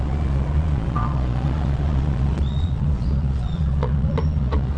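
Cleaver chopping roast meat on a round wooden chopping board: four quick chops, about three a second, starting about four seconds in. Under it a loud, steady low rumble.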